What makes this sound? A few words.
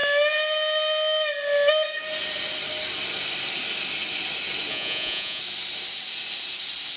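steam locomotive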